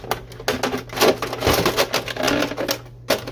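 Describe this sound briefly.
Plastic housing of an Epson XP-340 inkjet printer being worked loose and lifted off by hand: a busy run of irregular clicks, knocks and rattles of plastic on plastic.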